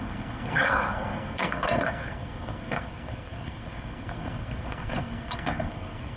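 A socket wrench clicking and clinking on the lug nuts of a car wheel as they are snugged down, a few sharp metallic clicks spread out, with a brief scrape about half a second in.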